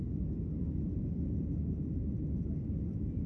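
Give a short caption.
Boeing 737-700 climbing out just after takeoff, heard inside the cabin: its CFM56 jet engines at climb thrust make a steady low rumble that does not change.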